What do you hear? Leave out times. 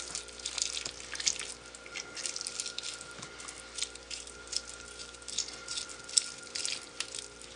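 Small pieces of chopped ham dropped and spread by hand onto pizza dough, making many soft irregular pats and rustles.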